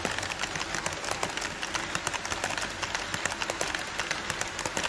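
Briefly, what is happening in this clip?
HO-scale model Twilight Express train running on KATO Unitrack: a steady running noise of the wheels on the rails with quick, irregular clicking as they cross the track joints.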